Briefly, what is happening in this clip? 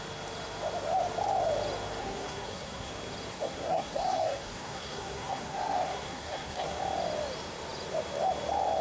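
Spotted dove cooing over and over.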